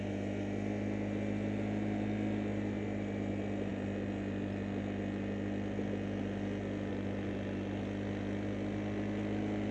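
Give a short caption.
Engine of the vehicle carrying the camera, running steadily as it travels down a gravel road.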